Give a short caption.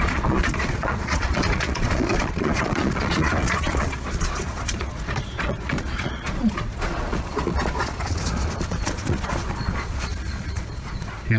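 Dogs panting and moving about.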